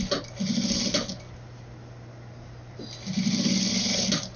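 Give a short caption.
Industrial lockstitch sewing machine stitching through suit wool in short runs.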